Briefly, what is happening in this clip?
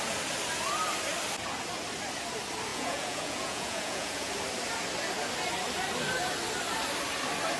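Steady rush of a waterfall, with many people's voices chattering over it.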